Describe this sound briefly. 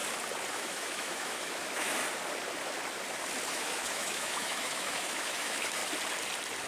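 Small mountain stream cascading down rocks: steady rushing water.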